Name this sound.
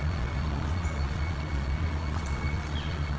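rumble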